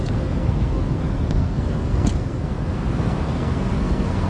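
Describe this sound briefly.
Steady rushing of flowing creek water.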